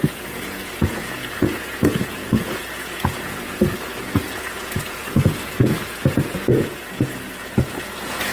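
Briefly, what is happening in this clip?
Wooden spoon knocking and scraping seasoning out of a plastic bowl into a pot of browning chicken: a run of short, irregular taps over a low sizzle from the pot.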